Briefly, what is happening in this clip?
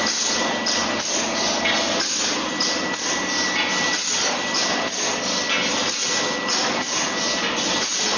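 Automatic tube filling and sealing machine running: a steady mechanical clatter of rapid, repeated clicks and knocks, with short airy hisses and a steady high tone throughout.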